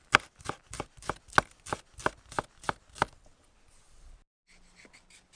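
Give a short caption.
Chef's knife dicing an onion on a wooden cutting board: sharp knocks of the blade on the board in quick runs.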